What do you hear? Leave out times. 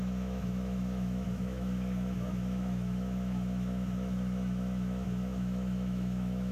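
M-Sport Ford Puma Rally1 car's 1.6-litre turbocharged four-cylinder engine idling steadily at a constant pitch.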